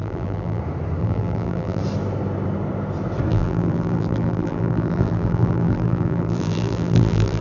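Car cabin road noise while driving: a steady low rumble of tyres and engine, with a brief louder burst of noise about seven seconds in.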